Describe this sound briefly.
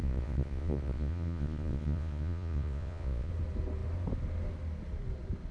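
Outboard motor of a small boat running steadily with a low hum.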